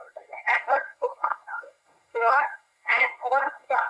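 A woman speaking into a hand-held microphone in short phrases, the voice thin with little low end.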